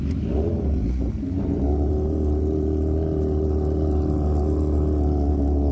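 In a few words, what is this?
racing engine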